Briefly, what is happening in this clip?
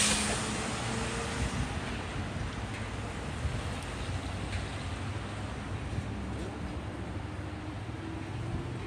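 Road traffic: vehicles and trucks running past, growing slowly louder.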